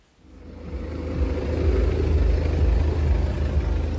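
Car on the move: a steady low engine and road rumble that fades in about half a second in.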